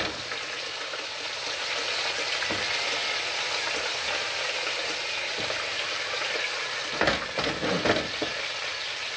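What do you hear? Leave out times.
Food sizzling steadily in a frying pan.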